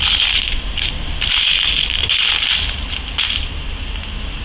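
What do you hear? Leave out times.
Loose beads rattling and clicking in a plastic tub as fingers stir through them and pick them up onto memory wire.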